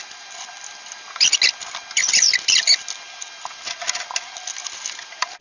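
Dry wooden branches and roots being handled and set into an empty glass aquarium, with scraping, clicking and rustling as wood rubs against glass, sand and other branches. The sounds come in scattered clusters, busiest about one and a half and two and a half seconds in.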